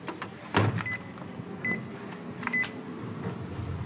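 A card-operated photocopier and its card reader: three short high beeps, a few sharp clicks (the strongest just under a second in) and a low machine hum.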